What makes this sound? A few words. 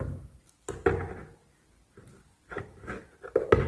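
battery pack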